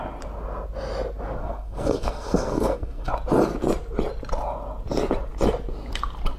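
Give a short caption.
Close-miked eating of instant noodles in broth: slurping noodles and chewing, wet mouth sounds following one another irregularly.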